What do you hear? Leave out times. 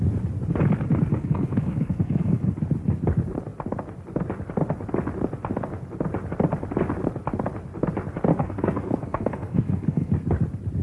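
Horse galloping: a fast, continuous clatter of hoofbeats.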